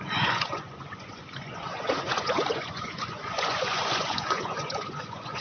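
Shallow water sloshing and splashing in uneven surges as a hand gropes under a cast net spread over a rock, feeling for trapped tilapia.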